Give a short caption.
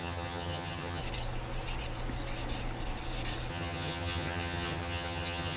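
Chef knife edge being stroked back and forth on a wet whetstone, an unbroken run of rasping strokes: steel being ground off the bevel to raise a burr.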